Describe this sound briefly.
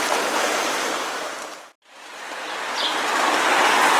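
Rushing outdoor noise with no clear tone.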